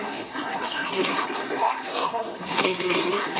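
Children playing: many overlapping young voices chattering and calling out, with several high-pitched excited shouts through the middle and latter part.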